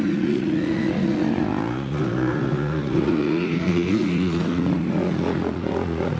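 Several motocross bikes' engines idling together, with the pitch wavering up and down as riders blip the throttles.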